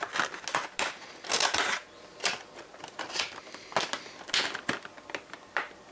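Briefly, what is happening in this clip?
Cardboard box and clear plastic blister tray being handled during unpacking.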